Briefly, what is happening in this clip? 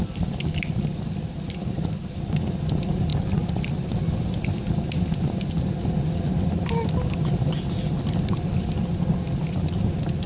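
Marinated chicken frying in a pan over a wood fire: scattered crackles and pops over a low steady rumble.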